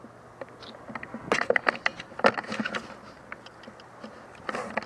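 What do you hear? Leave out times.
Irregular rustling and crackling of clothing and gear, with boots scuffing on gravelly dirt, as a crouched player shifts position.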